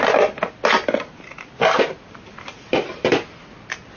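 A small cardboard gift box being opened and its contents handled by hand: several short bursts of cardboard and paper rustle and scraping.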